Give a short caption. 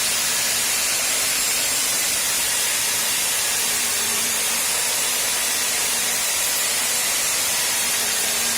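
Stand-mounted, water-fed diamond core drill running under load, its large core bit cutting through a masonry wall.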